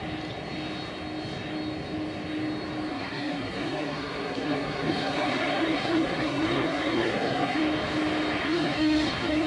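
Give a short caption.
Boeing 767 jet engines running at taxi idle as the airliner rolls past: a steady hum with a thin high whine, growing louder as the aircraft draws nearer.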